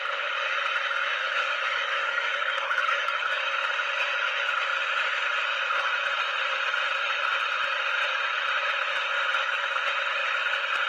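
Handheld MAP-gas torch burning with a steady hiss as it heats a copper pipe joint on a refrigerator compressor for brazing.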